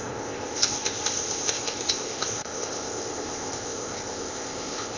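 Minced garlic frying in hot oil: a steady sizzle that starts about a second in, with many scattered crackling pops, thickest in the first couple of seconds.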